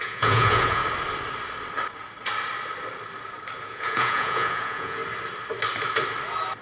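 Ice hockey play: a loud sharp crack of stick and puck about half a second in rings out through the rink, followed by several lighter clacks over the steady hiss of skates on ice.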